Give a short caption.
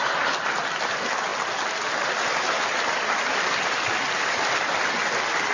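Large theatre audience applauding, breaking out at once and holding steady.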